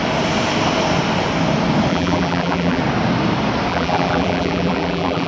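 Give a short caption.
Jet airliner engines rumbling steadily, with a thin steady whine running through the noise.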